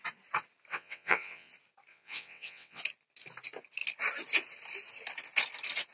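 Scattered light taps, ticks and rustles, irregularly spaced, from hands working thin strudel dough over a cloth-covered table, along with her steps around the table.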